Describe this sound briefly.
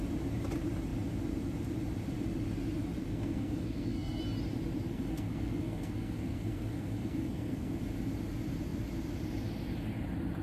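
Steady low rumble of a jet airliner's cabin noise, engines and airflow, heard from a window seat on descent.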